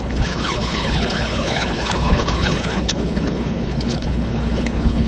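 Steady rush of river water with wind rumbling on the microphone, a scratchy rustle about half a second in, and a few light clicks.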